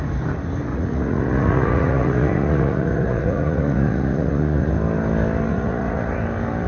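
An engine hum with a steady pitch that swells about half a second in and fades near the end.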